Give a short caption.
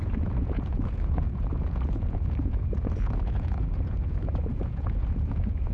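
Molten lava flowing, with a steady low rumble under a constant scatter of small crackles and pops.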